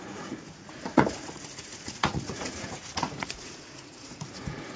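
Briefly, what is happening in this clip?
Kittens' paws pattering and scrambling on a laminate floor and rug as they chase a feather wand toy, with scattered light knocks and thumps.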